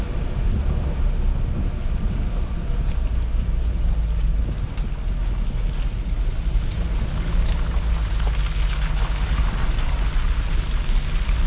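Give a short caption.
Suzuki Jimny driving off-road: a steady low rumble of engine and tyre noise, with wind noise on the microphone.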